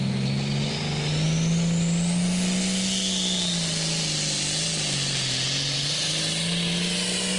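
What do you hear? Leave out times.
Diesel pulling tractor at full throttle hauling a weight-transfer sled.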